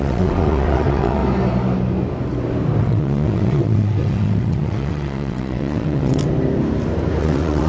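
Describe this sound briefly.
Road traffic of cars and motorbikes: a continuous loud engine rumble that swells and eases a little as vehicles pass.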